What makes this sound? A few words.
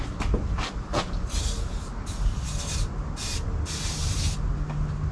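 aerosol can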